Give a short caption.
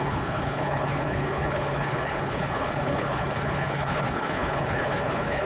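Rail engineering train for overhead cable maintenance moving slowly into a station, its engine giving a steady low hum that grows louder as it approaches.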